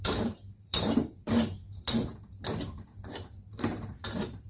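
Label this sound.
wok spatula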